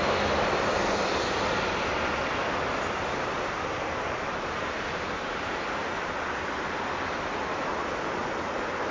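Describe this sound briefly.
Airbus A380's Rolls-Royce Trent 970 turbofan engines running at low thrust as the airliner taxis onto the runway.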